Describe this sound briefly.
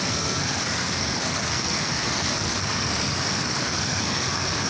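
Water discharging at full force from a hydroelectric dam's spillway gates, a steady, loud rush of churning white water and spray with no let-up.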